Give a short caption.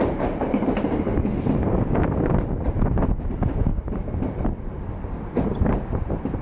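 Passenger train passing along a station platform.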